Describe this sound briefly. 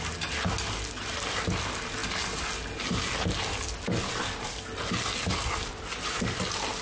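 Wooden spoon stirring thick cookie dough in a glass mixing bowl.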